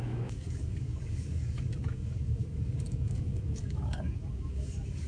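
Steady low rumble of a car heard from inside its cabin, engine and road noise; it cuts off abruptly at the very end.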